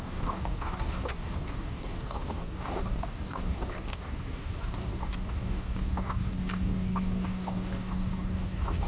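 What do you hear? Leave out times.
A kayak moving across a lake under paddle: small irregular splashes and drips of water against the hull, over a continuous low rumble. A faint steady low hum runs underneath.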